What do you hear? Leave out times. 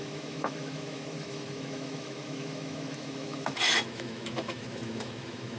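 Steady electrical hum.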